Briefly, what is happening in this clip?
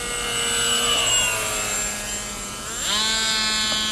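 Electric RC plane's motor and propeller whining in flight.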